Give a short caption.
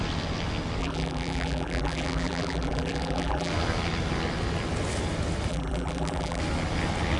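Boat engines running with a steady low drone, over a constant rush of water and wind.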